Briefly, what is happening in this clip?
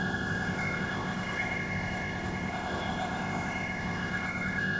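Helicopter in steady forward flight heard from inside the cabin: a constant low hum with several steady high-pitched whines over it.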